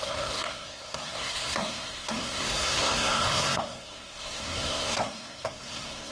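Onion, tomato and garlic sizzling in oil in a non-stick frying pan as a spatula stirs them. The hiss swells and fades with each stir, and the spatula knocks sharply against the pan about once a second.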